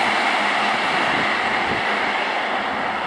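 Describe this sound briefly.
EN57 electric multiple unit (EN57-1025) running past on the rails.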